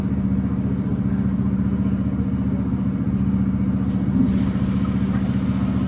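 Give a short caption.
A steady low hum.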